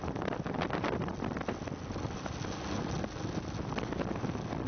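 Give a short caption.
Aprilia Pegaso 650 Strada's single-cylinder engine running as the motorcycle rides along, mixed with wind buffeting the microphone.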